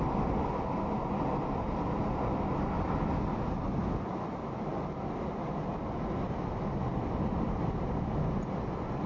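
Steady road and wind noise inside a car cabin while driving at highway speed.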